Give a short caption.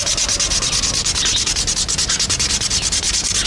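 Hand-sanding a wooden slingshot fork with a small piece of sandpaper: rapid rubbing strokes in three long runs, separated by quieter pauses with a few light clicks.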